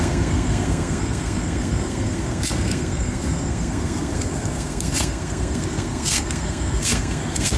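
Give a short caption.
A chef's knife chopping green onions and cilantro on a plastic cutting board.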